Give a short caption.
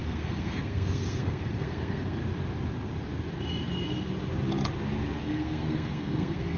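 Steady low rumble of background engine noise.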